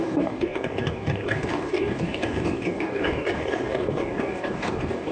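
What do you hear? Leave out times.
A small fishing boat's engine running steadily at idle with an even mechanical rattle.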